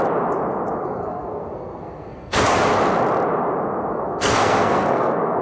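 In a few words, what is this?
pistol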